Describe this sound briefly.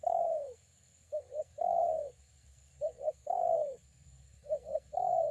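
Spotted dove cooing.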